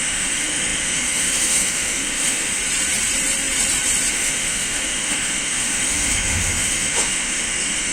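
Steady hiss of dollops of water yam akara batter frying in hot vegetable oil.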